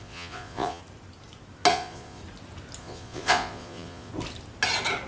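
A spoon stirring prawns and spices in a cooking pot, scraping against the pot in four short strokes spaced about a second or more apart.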